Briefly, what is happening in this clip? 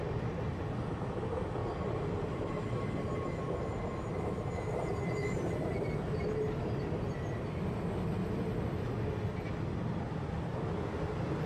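Union Pacific passenger cars rolling past at close range, a steady loud sound of steel wheels running on the rails.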